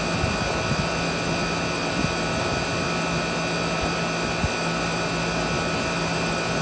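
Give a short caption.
Outdoor central air-conditioner condensing unit running: a steady hum with several constant tones over the rush of air from its top fan.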